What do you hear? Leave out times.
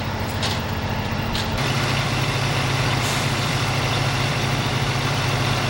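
Heavy truck engines idling steadily, with a few scattered knocks.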